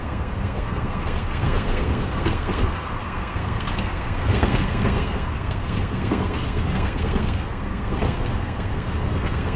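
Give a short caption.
Interior noise of a Hyundai natural-gas town bus under way: a steady low engine and road rumble, with a few short knocks from the cabin.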